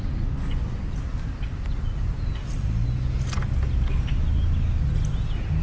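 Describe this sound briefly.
A motor vehicle passing.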